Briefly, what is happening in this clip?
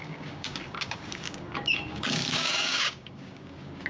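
Cordless Makita impact wrench hammering the lug nuts off a car wheel.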